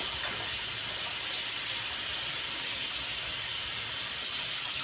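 Kitchen faucet running steadily into a stainless steel sink while a glass bottle is rinsed under the stream.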